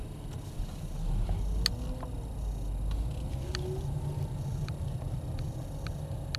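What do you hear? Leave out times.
A car driving slowly, heard from inside the cabin: a steady low engine and road rumble.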